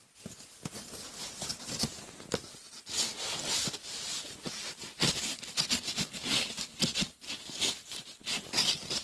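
Cardboard rustling, scraping and tearing in irregular scratchy bursts as the perforated tear strip of an Amazon cardboard mailer is pulled open and the card is handled.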